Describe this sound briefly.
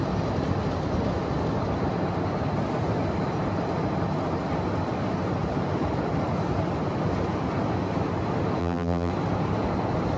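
Multi-pass steel wire-drawing machine running steadily, its capstan drums turning as wire is pulled through the drawing dies: a dense, continuous mechanical noise with a faint steady high whine.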